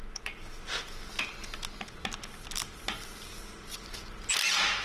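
Metal tools and parts clicking and knocking as they are handled, then near the end a short burst from an impact gun undoing the cap on a BMW S54 Vanos helical gear shaft.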